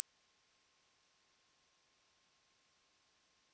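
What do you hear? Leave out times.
A pure sine-wave test tone at 9385 Hz, one high-pitched tone held steady without any change. It is a speaker test and speaker-cleaning tone, played to check speakers and shake water and dust out of them.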